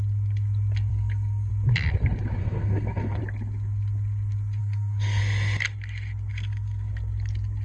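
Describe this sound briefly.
Diver breathing underwater through a regulator.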